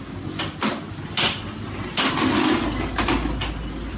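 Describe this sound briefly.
Plastic toy garbage truck pushed across a tile floor, its wheels rolling with a low rattle, with several sharp plastic clacks and knocks.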